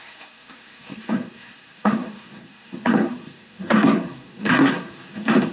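Toy rocking horse being rocked, its rockers knocking on a hardwood floor in a steady rhythm of a little more than one knock a second, louder from about halfway in.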